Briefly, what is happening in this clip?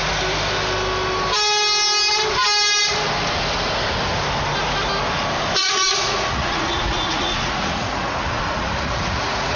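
Semi-truck tractor units driving past with their diesel engines running, sounding air horns.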